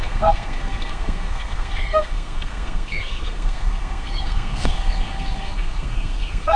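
Birds chirping and calling: short high chirps and lower pips scattered throughout, with a single click about four and a half seconds in.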